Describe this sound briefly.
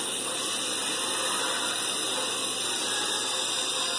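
Steady, harsh high-pitched hiss-like noise from a video's soundtrack playing through a computer's speakers.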